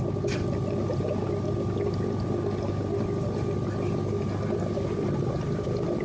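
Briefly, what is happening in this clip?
Aquarium filter running: a steady hum with trickling, bubbling water and a few faint clicks.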